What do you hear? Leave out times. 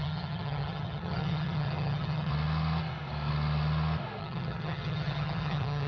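Diesel engines of Kubota farm tractors running under load in deep mud, the engine note rising and falling.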